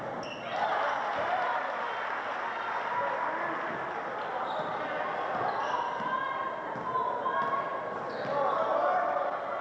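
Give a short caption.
Spectators and players shouting and calling out throughout during a high school basketball game, with a basketball bouncing on the hardwood gym floor.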